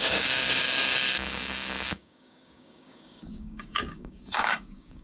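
A steady electrical buzz that stops about one and a half seconds in, trailing off quietly, followed near the end by two sharp knocks.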